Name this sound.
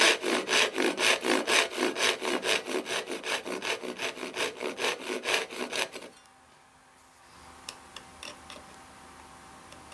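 handsaw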